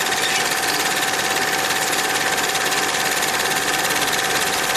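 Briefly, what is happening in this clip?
Cine film projector running: a steady mechanical whirr and clatter with a constant whine.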